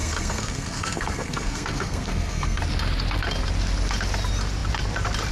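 Footsteps on grass: a quick, irregular run of soft thuds and clicks over a low, steady rumble of wind on the microphone.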